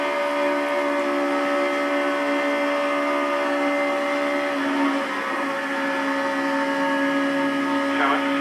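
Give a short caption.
NASCAR stock car's V8 engine running flat out, picked up by the in-car camera and heard through a television speaker.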